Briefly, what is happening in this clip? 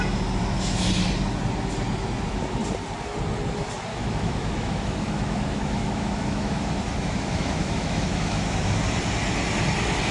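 Heavy diesel engines running steadily as a mobile truck crane hoists a shipping container off a truck trailer.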